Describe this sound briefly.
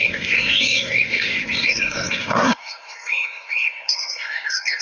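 Many small birds chirping and twittering continuously in quick, overlapping calls.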